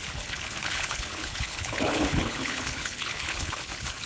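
Water running from a hose and splashing onto cut tilapia pieces in a woven bamboo basket as they are washed by hand.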